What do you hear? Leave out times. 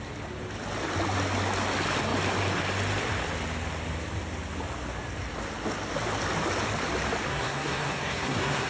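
Small waves washing gently onto a shallow beach.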